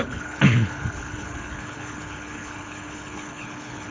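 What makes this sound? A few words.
cough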